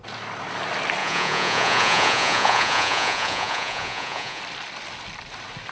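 Tyres of a Mercedes-Benz GLK crunching and rolling over loose gravel and dirt as the SUV crawls slowly downhill. The noise swells over a couple of seconds, then fades as the vehicle passes.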